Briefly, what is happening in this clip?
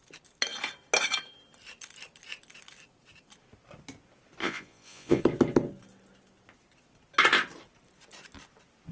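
Metal fork scraping and clinking against a glass jar as salted pork fat is dug out of coarse salt, with other dishes clinking. The clinks and scrapes come in irregular spells.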